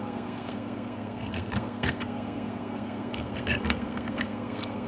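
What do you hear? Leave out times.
Light scrapes and scattered small ticks of a blade and paper towel working old hide glue off an acoustic guitar's neck dovetail, over a steady low hum.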